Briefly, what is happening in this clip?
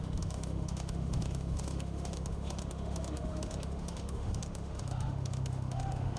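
Hooves of several horses pulling light two-wheeled racing carts, clattering rapidly and continuously on asphalt, over a steady low hum.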